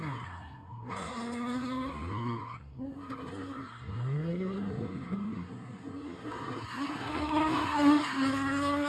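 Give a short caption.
Car engines revving up and down over and over while tires screech and skid in donuts and drifts.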